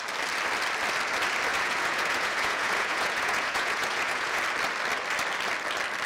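Audience applause, starting suddenly and holding steady.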